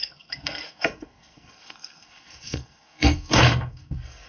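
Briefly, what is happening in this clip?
Hammer striking a punch to knock a cartridge bearing out of a bicycle front hub shell.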